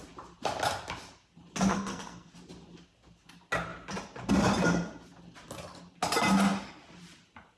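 Kitchen dishes and cutlery clattering and clinking: a string of separate knocks and clinks over several seconds, the loudest near the end.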